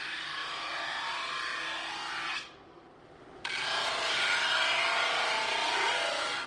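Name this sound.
drum sander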